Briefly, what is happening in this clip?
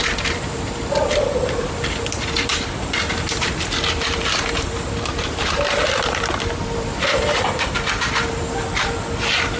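A dove cooing faintly.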